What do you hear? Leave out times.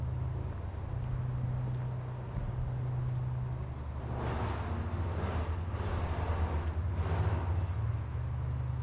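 Street traffic: a motor vehicle's engine running steadily.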